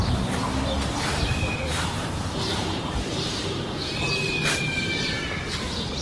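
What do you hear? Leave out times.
Outdoor street ambience picked up by a phone's microphone while walking: footsteps and scattered clicks, with a few short bird chirps.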